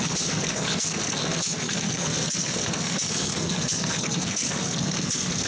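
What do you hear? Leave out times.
Karui 4.5-horsepower kerosene stationary engine running slowly and steadily, a continuous low mechanical chugging laced with many small clicks.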